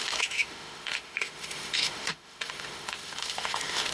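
Scissors snipping small black foam adhesive squares (Dimensionals) in half: a scatter of short snips and clicks, with one sharp click a little past halfway.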